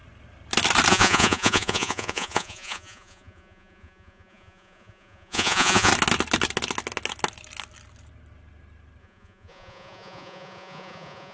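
Plastic baby rattle toy cracking and crunching under a car tyre, in two loud crackling spells of about two and a half seconds each. A faint steady hiss follows near the end.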